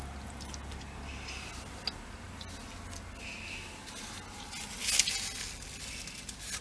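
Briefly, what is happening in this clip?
Close-miked chewing of a bacon burger: wet, squishy mouth sounds with a few sharp smacks and clicks scattered through.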